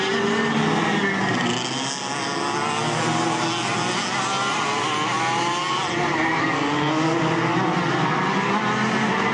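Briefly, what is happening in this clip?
Engines of several racing go-karts lapping a circuit, their pitch rising and falling as they accelerate and brake for the corners, with the notes of different karts overlapping throughout.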